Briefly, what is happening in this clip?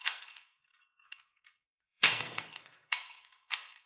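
Plastic toy guns being cocked and fired: sharp plastic clicks and snaps at irregular intervals, often in quick pairs, a few of them louder with a dull thud.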